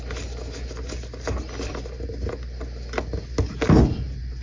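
Screwdriver tightening a terminal screw on a battery: a run of small clicks and scrapes, with one sharp knock near the end, over a low steady hum.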